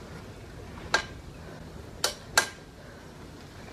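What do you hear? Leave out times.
Elliptical trainer clicking as it is pedalled.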